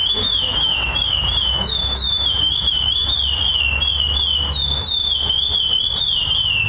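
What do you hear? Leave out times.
Male curió (lesser seed finch) singing: phrase after phrase of clear, high whistled notes, each note sliding down in pitch, repeated without a break.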